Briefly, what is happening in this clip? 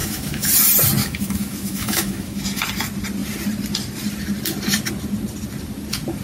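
A small piece of origami paper being folded and creased by hand: faint, scattered crinkles and soft clicks of paper.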